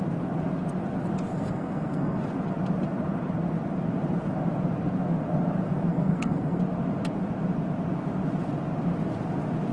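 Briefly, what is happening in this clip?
Steady road noise heard inside a moving car's cabin: engine and tyres running on a snow-covered road. A few faint ticks come through now and then.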